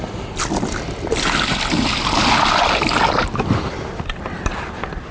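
Water splashing and streaming off a floating carp weigh sling with a big common carp in it as the sling is handled and lifted; the splashing is loudest for about two seconds starting a little over half a second in, with a few light knocks around it.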